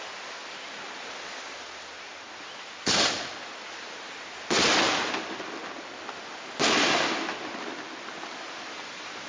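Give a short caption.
Fireworks bursting overhead.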